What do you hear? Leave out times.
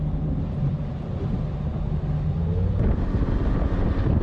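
A fishing boat running across the lake under power: a steady engine drone with wind buffeting the microphone and water rushing past the hull.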